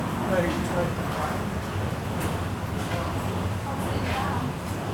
Ely, Station Rd, Cambridgeshire, Ely, UK - Diesel train stopped and departing
Diesel train stopped in train station and departing. Sounds from arriving travellers and public announcement
Train diesel arrêté en gare, puis re-démarrant. Annonce et bruits de voyageurs arrivant en gare.